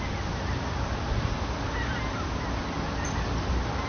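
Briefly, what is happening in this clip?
Steady rain hiss over a low rumble, with faint, scattered bird calls and a few brief high chirps.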